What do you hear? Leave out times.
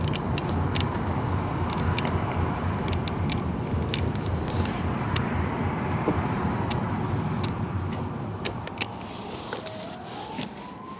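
Car driving through city traffic, heard from inside the cabin.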